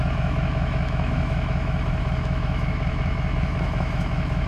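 Pickup truck engine running steadily, holding an even pitch.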